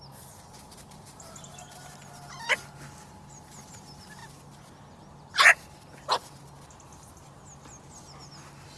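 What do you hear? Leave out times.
Small dog giving short, sharp play yaps while playing with a sheep.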